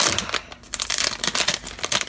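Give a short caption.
Crinkly foil-plastic toy packaging being handled and cut open with scissors: irregular crackling and tearing with a few sharp snips.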